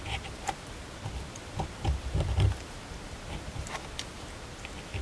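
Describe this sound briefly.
Ballpoint pen drawing on paper: irregular scratchy strokes and small clicks, with soft low bumps of the hand and paper against the desk.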